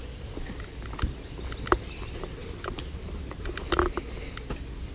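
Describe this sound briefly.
Footsteps on a dirt forest trail, with scattered crackles and snaps of twigs and dry leaves underfoot.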